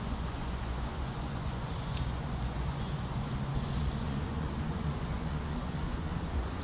Парк отдыха, Київ, Украина - Voices birds & noises street
Мемориальный комплекс Бабий Яр.Пение птиц и шум улицы
Kyiv, Ukraine, 6 September